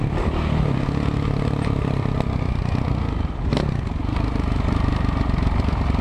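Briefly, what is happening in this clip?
A KTM 525 SX four-stroke single-cylinder motocross engine, heard from the rider's helmet camera, revving up and down repeatedly as it is ridden hard, rising and falling in pitch over and over. Wind buffeting and clattering knocks from the bike over rough ground run through it.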